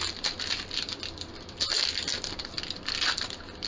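Foil trading-card pack wrapper crinkling and tearing as it is pulled open by hand: a run of short crackles, loudest about halfway through.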